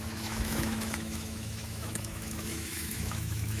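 Small hand-held trigger sprayer spritzing copper fungicide onto a palm: a few faint, short hissing sprays over a steady low hum.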